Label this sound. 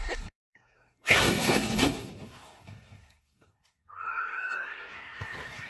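cat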